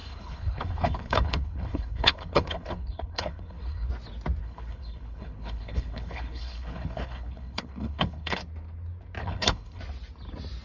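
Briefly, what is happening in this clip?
Hands working the soft-top header rail and windscreen-frame latches of a 1969 MGB Roadster: scattered sharp clicks and knocks with creaking and rustling.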